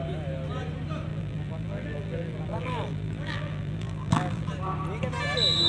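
Spectators' voices and shouts at a volleyball game over a steady low hum, with one sharp smack of the ball about four seconds in and a short, loud, shrill tone near the end.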